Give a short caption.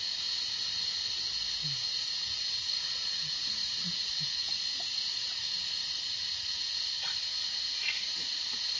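Steady high hiss of outdoor background noise, with faint low murmurs of distant voices now and then.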